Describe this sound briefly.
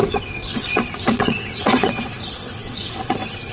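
Sharp wooden knocks and clunks as a wooden birdhouse is hooked onto its mount on a wooden post.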